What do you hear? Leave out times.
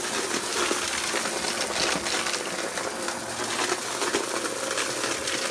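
Dyson upright vacuum cleaner running on carpet, its motor holding a steady tone, with a constant crackle and rattle of grit and debris being sucked up through the head.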